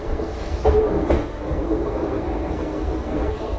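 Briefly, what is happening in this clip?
Running noise inside the motor coach of a Class 313 electric multiple unit, with a steady low rumble and bands of traction-motor hum. Irregular sharp clicks and knocks from the wheels come through it.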